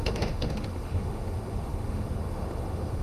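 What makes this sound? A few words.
fish handling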